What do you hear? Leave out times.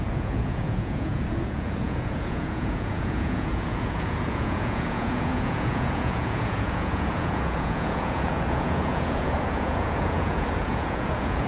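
Steady city road-traffic noise with no chanting.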